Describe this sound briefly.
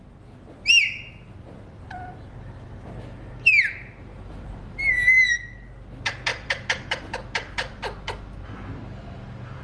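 Alexandrine parakeets calling.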